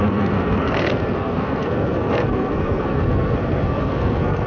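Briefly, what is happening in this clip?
Steady rumble of road, wind and motor noise from a moped being ridden, with a few sharp clicks or knocks along the way.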